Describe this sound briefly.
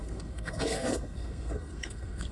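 Close-up mouth sounds of eating noodles: short wet slurps and chewing smacks that come in scattered clusters with quieter stretches between.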